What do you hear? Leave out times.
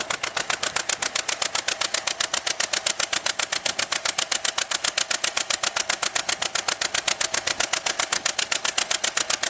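1949 John Deere BW's two-cylinder engine running under way, a steady, even putt-putt exhaust beat.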